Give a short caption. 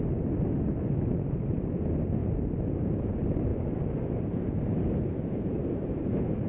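Airflow buffeting the microphone of a paraglider's camera in flight: loud, steady wind rumble.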